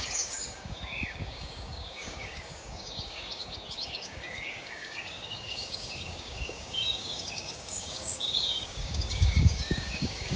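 Small birds chirping faintly in the background, with a low rumble coming in about eight and a half seconds in.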